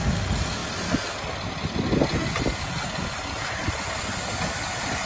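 Box truck's hydraulic liftgate working: its pump motor runs steadily as the platform tilts and folds, with a few metal clunks about one and a half to two and a half seconds in.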